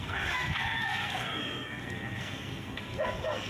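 A rooster crowing once, faintly, one long call of about two and a half seconds, with a short sound near the end.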